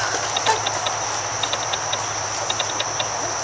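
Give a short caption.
Steady high-pitched insect drone, with scattered short bird chirps and a few sharp clicks.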